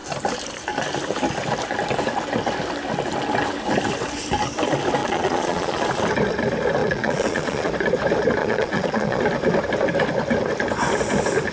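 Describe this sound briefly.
Gasoline pouring from a red plastic gas can into a mower's plastic fuel tank, a few light knocks first.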